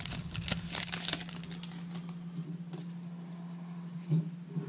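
Foil wrapper of a baseball card pack crinkling as it is crumpled in the hands for the first two seconds or so, then quieter rustling as the cards are handled. A steady low hum runs underneath.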